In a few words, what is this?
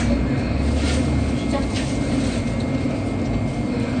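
slurping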